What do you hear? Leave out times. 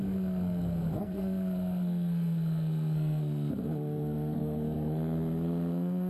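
MV Agusta Brutale motorcycle engine at full track pace.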